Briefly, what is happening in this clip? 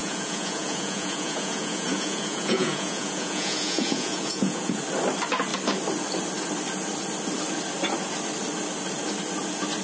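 A metal spoon scraping and knocking against the inside of a stainless steel pot as cake batter is scooped out, in short irregular strokes over a steady background hiss.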